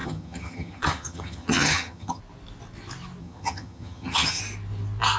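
A flexible plastic ice mould being bent and peeled off a block of frozen fruit ice: crackling, rubbing and several sharp cracks, the loudest a little before one and a half seconds in, as the ice comes loose.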